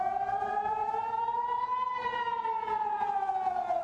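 Civil-defence air-raid siren sounding a war alert: one long wail that rises in pitch for about two seconds, then falls.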